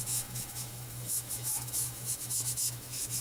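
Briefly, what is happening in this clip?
Pencil scratching across sketchbook paper in a run of short and longer strokes as a face is sketched, over a steady low hum.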